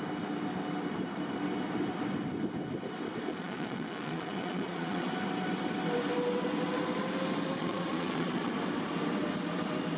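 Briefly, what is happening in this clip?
JR West 500 series Shinkansen (500 TYPE EVA) running past close by: a loud rushing with a low rumble.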